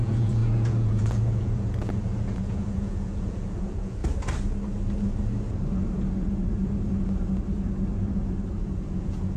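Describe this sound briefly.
Steady low rumble and drone of a bulk carrier underway in heavy seas.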